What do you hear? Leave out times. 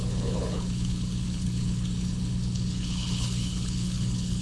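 Bacon beginning to sizzle in a cast-iron skillet.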